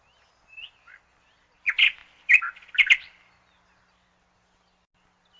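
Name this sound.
bird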